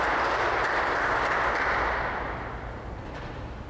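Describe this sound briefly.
Audience applauding in a large, echoing cathedral after an organ piece.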